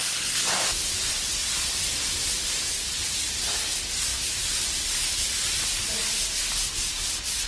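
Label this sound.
sandpaper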